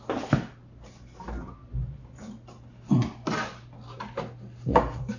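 Hands fitting plastic parts back onto the underside of an SLE 6000 ventilator's housing after a battery pack swap: a few separate clicks and knocks, about half a second in, twice around three seconds, and again near the end.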